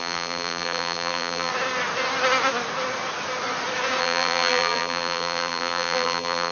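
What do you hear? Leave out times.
Wild bees buzzing at their hive: a steady hum, with single bees' wingbeats swelling and fading as they fly past.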